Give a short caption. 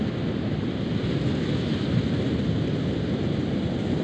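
Steady wind rushing over the microphone, mixed with ocean surf breaking on the beach.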